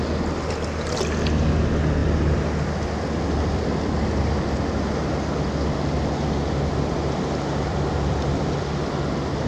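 Steady rush of flowing river water and wind, with a low rumble of wind on the microphone.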